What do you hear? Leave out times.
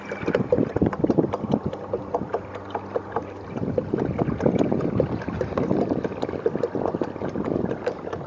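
Water splashing and lapping against the hull of a moving kayak, a busy run of small irregular splashes.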